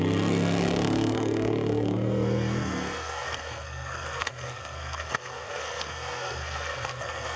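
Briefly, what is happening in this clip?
Off-road race truck engine. First it is heard from inside the cab under a dense rattle and clatter from the rough ride.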